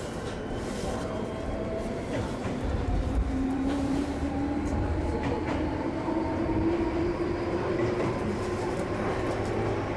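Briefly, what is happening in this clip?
Ohmi Railway 800 series electric train running, heard from inside the car: a motor whine climbing slowly in pitch as the train gathers speed, over the rumble of the wheels with faint clicks from the rail joints.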